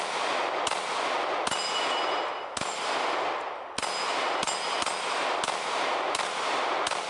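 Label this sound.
pistol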